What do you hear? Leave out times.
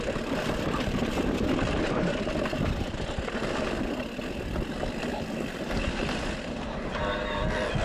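Mountain bike riding down a rough dirt trail.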